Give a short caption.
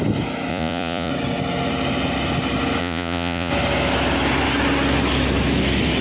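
Loaded Tata Signa heavy trucks running past on a highway, their diesel engines droning steadily.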